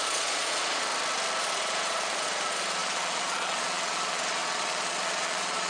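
The freshly swapped-in 19.5 hp Briggs & Stratton engine of a Craftsman LT1500 lawn tractor running steadily just after its first start. Its speed picks up slightly about a second in, then holds.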